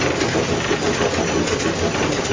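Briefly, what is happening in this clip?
Steam locomotive under way, heard from its footplate: a steady hiss of steam over the quick, even beat of the engine and the wheels on the rails.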